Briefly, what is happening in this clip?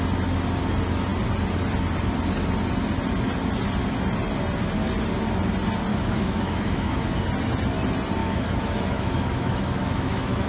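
Steady industrial machinery drone with a strong low hum and several steady tones, from an in-floor roll conveyor carrying a large paper roll of corrugator liner stock amid running plant machinery.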